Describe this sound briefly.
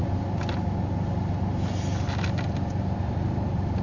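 Diesel locomotive horn on a Georgia Central EMD GP20 freight train.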